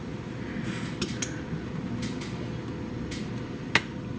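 A few light, sharp clicks and knocks from a glass mixing bowl being handled as thick pumpkin pie filling is poured from it into a pie shell, the loudest about four seconds in, over a low steady room hum.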